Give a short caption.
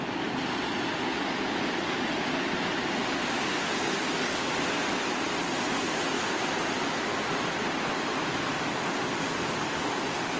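Electric-hauled passenger train rolling slowly along the platform under a station train shed, with a high squeal of wheels or brakes near the two-thirds point.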